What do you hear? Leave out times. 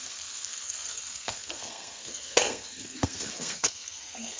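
Shrimp scampi sizzling in a frying pan: a steady, crackling sizzle of bubbling fat.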